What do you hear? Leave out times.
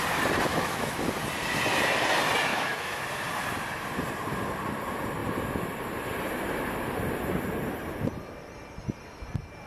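Container freight train passing at speed: a steady loud rush of wagons rolling over the rails, with clatter from the wheels and swells of higher metallic rail noise.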